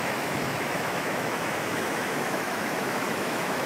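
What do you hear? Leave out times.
Steady rushing of a mountain stream running over rocks, an even unbroken hiss of flowing water.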